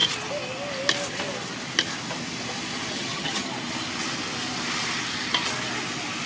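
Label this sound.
wok stirring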